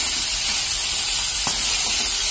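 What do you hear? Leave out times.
Cauliflower florets frying in oil in a pan with a steady sizzle, a wooden spatula stirring through them with a few faint ticks against the pan.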